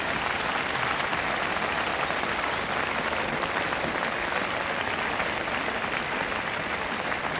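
Large tennis crowd applauding steadily, a dense sustained clapping that holds at one level without letting up.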